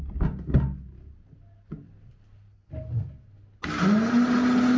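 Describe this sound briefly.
Irregular scraping, tapping and clatter of a plastic spatula and bowls as ground cocoa is stirred and moved.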